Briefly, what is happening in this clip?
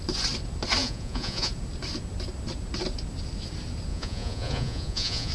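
A wooden stick stirring hot water and deer hair in a glass measuring cup.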